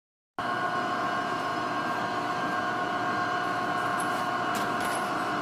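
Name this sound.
industrial machinery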